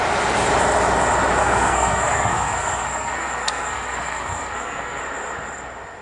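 A First Great Western High Speed Train (InterCity 125) running away into the distance: a steady rush and rumble of wheels on rail with a thin high tone above it, fading over several seconds and dropping away near the end. One sharp click falls about three seconds in.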